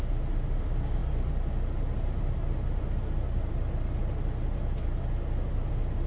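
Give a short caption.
Kenworth T680 semi truck's diesel engine idling, a steady low rumble heard from inside the cab.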